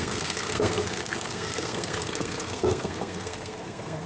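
Stand mixer whisk beating a runny chocolate batter as eggs are added, a steady wet churning, with two dull knocks about a second in and near three seconds.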